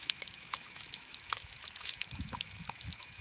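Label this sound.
dog drinking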